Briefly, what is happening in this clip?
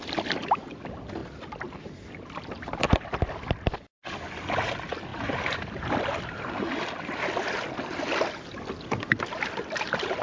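Water sloshing and splashing around a kayak on the move, in irregular swishes.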